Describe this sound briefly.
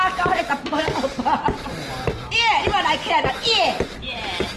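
Several people talking.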